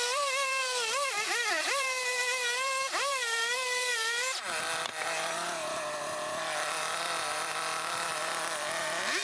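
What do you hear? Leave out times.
Two-stroke chainsaw cutting into a log, its engine pitch dipping under load and rising again many times.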